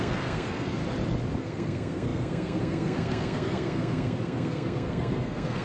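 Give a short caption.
Wind buffeting the microphone over the rush of water along the hull of a 1999 Carver 504 motor yacht cruising through light chop.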